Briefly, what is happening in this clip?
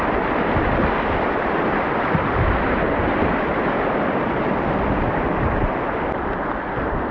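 Steady rushing of river whitewater, with low wind rumble buffeting the microphone.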